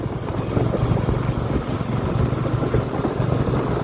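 Two-wheeler's engine running steadily at riding speed as a low hum, with wind noise on the microphone.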